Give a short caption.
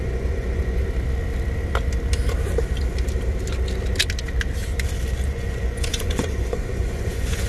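Car idling, heard inside the cabin as a steady low rumble with a steady hum, with a few small clicks of handling.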